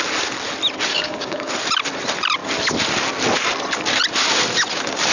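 Plastic tarp crinkling and rustling as it is dragged and spread over a dirt jump, a dense crackle with short high squeaky notes mixed in.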